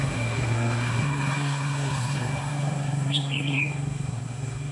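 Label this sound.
bird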